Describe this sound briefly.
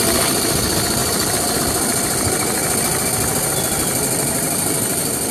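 3/4-inch scale Allchin live-steam traction engine running steadily, growing gradually quieter as it drives away.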